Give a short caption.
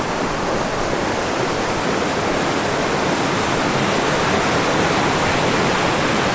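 Mountain creek rushing over rocks in a whitewater cascade.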